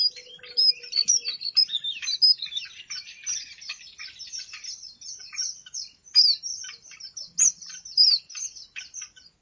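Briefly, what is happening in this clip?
Yellow bittern nestlings begging: many short, high-pitched chirps repeated throughout as the parent feeds them.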